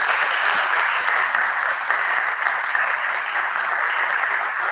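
An audience in a room applauding: dense, steady clapping.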